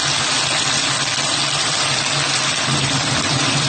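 Seasoned pork chops sizzling steadily in hot oil and melted butter in a frying pan, with a second chop laid into the pan near the end. A low steady hum runs underneath.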